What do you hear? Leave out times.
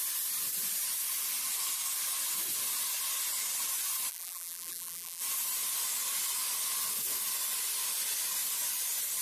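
Gravity-feed paint spray gun hissing with compressed air as it lays on a coat of acrylic primer filler.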